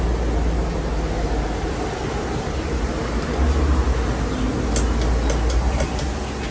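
44-inch Hunter Dominion ceiling fan running: a steady whoosh of moving air with a deep low rumble. A short run of light ticks comes about four and a half seconds in.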